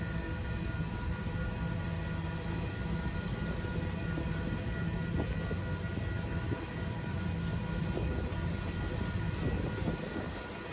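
Freight train of coal hopper cars rolling steadily past a grade crossing: a continuous low rumble of wheels on rail, with steady high-pitched tones above it.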